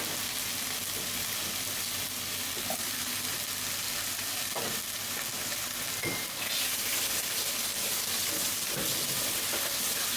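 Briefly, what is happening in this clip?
Potato, carrot and onion chunks sizzling steadily in oil in a pot as they are sautéed for curry, with a few clicks and scrapes of stirring.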